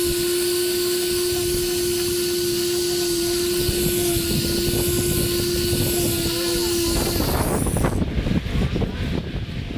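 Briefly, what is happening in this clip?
Random orbital sander running against a fibreglass boat hull, sanding the gel coat with a 2000-grit Abralon pad.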